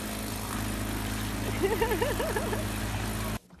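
An outboard motor on an inflatable dinghy running steadily under way, with a constant rush of wind and churning wake water over it. A voice is heard briefly about halfway through, and the sound cuts off shortly before the end.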